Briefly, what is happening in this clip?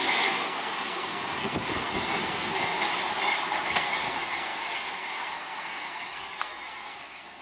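EMU local train passing close at speed, wheels rumbling over the rails with a high squeal from the wheels on the curve.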